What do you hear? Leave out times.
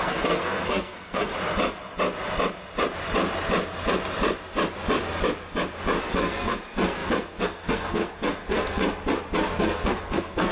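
GWR steam locomotive 4160 starting its train.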